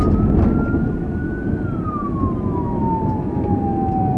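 Police siren wailing in a slow cycle: it rises in pitch, falls slowly for nearly three seconds, then starts rising again near the end. Under it runs a steady low rumble of the car driving over a rough dirt field.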